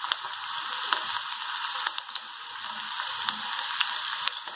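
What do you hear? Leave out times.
Hot oil sizzling and crackling as handfuls of besan-battered okra are dropped into a kadai for deep-frying: a steady hiss with many sharp pops throughout.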